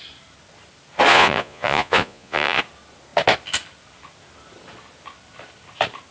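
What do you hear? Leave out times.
Homemade cardboard spinning tops launched onto a paper-covered arena.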